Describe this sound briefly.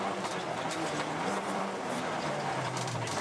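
Volkswagen Golf II GTI 16V rally car's 16-valve four-cylinder engine heard from inside the cabin, held at high revs along a straight with quick gear changes.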